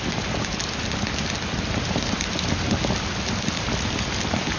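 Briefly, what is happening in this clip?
Steady rain falling, mixed with a wood fire crackling: an even hiss of rain with many small sharp pops and clicks from the burning logs.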